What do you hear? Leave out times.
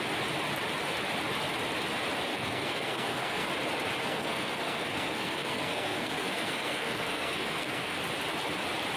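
Heavy downpour falling steadily on corrugated metal roofs, with water pouring off the roof edge: a dense, unbroken rattling hiss.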